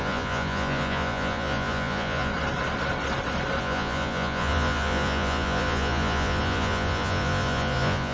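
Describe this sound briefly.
Backhoe loader's diesel engine running steadily while the rear backhoe arm is worked.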